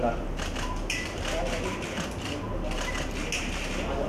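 Scattered short, sharp clicks over a faint murmur of voices in a room.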